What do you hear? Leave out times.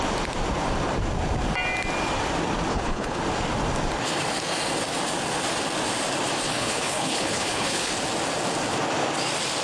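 Steady rushing of river water.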